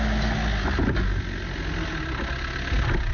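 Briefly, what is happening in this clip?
New Holland B95 backhoe loader's diesel engine running under load as the front loader bucket pushes and levels dirt. The engine drones steadily, with its pitch rising and falling a few times as the throttle and load change.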